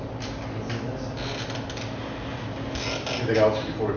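Meeting-room background: a steady low hum with scattered small taps and rustles of handling at the table, and a short burst of a voice about three and a half seconds in.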